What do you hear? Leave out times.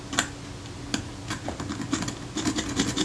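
A very fine jeweler's slotting file rasping across a small metal button on a camera, cutting a screwdriver slot into a button that will not twist off. A few separate strokes come first.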